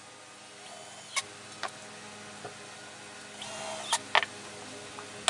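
Cordless drill runs in one short burst of about half a second, drilling into aluminium edge trim on a wooden box. Sharp clicks and knocks come before and after it as the box is handled and the drill is set down on the table. A steady low hum runs underneath.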